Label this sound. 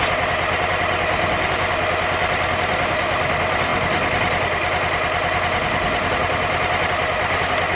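motorcycle engine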